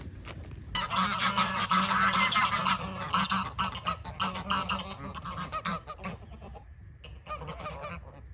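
A flock of domestic geese honking loudly in a chorus of overlapping calls, starting about a second in and dying down after a few seconds, with one shorter burst of calls near the end.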